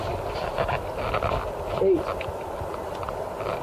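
Steady background hiss with one short, falling voice-like sound about two seconds in.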